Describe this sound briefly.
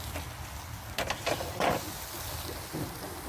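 A few sharp knocks and clinks of handled objects.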